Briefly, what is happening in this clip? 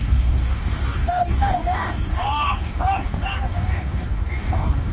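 Wind buffeting the microphone as a steady low rumble, with distant voices calling out now and then.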